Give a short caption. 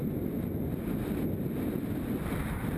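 Motorcycle riding on a dirt track: steady low wind rumble on the camera microphone over the engine running.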